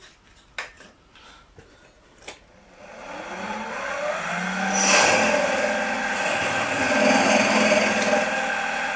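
A few faint clicks, then about three seconds in a drill press motor starts and its whine rises in pitch as it comes up to speed, settling into a steady whir with several tones while a small slot drill is fed slowly down into a metal casting.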